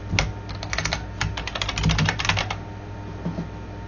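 Typing on a computer keyboard: a quick run of keystrokes lasting about two seconds, then a few more near the end, over a steady low hum.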